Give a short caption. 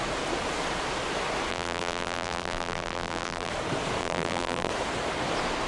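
Small ocean waves breaking and washing up a sandy beach: a steady surf noise that swells gently and eases as the waves come in.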